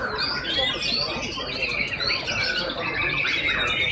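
Many caged white-rumped shamas singing at once, their whistled phrases and chattering calls overlapping in a dense, unbroken chorus while the birds are judged in a singing contest.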